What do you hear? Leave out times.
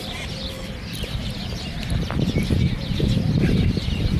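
Many small birds chirping and twittering in the park trees.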